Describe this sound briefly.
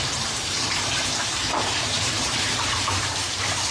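Steady running water from a tap or hose, with scattered knocks and clatter of wet fish and metal.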